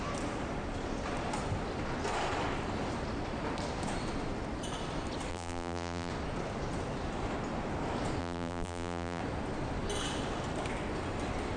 The last recording inside the great hall, the conditions were quite difficult since the wind was constantly blowing on this peak...